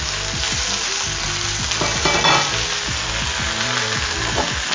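Artichoke hearts frying in olive oil in a pan, a steady sizzle. A short clink comes about two and a half seconds in.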